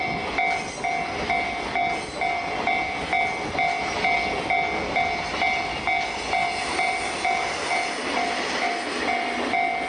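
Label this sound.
freight train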